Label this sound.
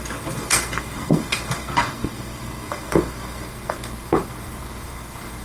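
handling noise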